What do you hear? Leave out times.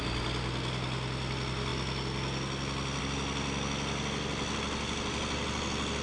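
Fendt Favorit 824 tractor's six-cylinder turbo diesel running hard and steady on a dynamometer.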